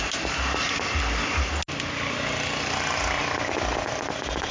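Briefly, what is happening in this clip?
Busy roadside street ambience: background voices and traffic rumble.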